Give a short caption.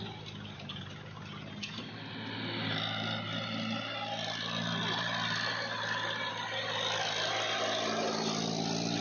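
Diesel farm tractor engines running under load while pulling trolleys full of mud, with a backhoe loader nearby.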